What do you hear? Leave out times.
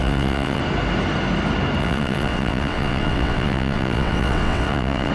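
Electric multiple-unit passenger train pulling into the platform: a steady rumble with a thin high whine, getting slightly louder as it nears.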